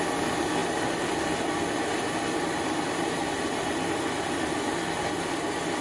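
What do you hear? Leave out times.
A handheld gas torch burning with a steady flame noise as it heats the cup of an Anderson plug terminal to melt solder in it.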